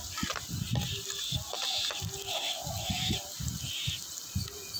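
Chopped onions and green chillies sizzling in hot oil in a clay pot, frying toward golden brown, with a steel spatula stirring and knocking against the pot. The sizzle is a steady hiss that swells every half second or so, with scattered low knocks from the stirring.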